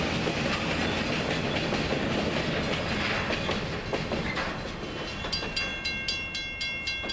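Freight cars rolling over jointed rail, a steady rumble with clickety-clack as the wheels cross the rail joints. About five and a half seconds in, as the end of the train passes and the rumble fades, a grade-crossing bell is heard ringing rapidly.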